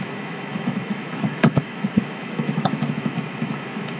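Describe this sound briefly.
Typing on a computer keyboard: scattered key presses, single taps and short runs of quick keystrokes.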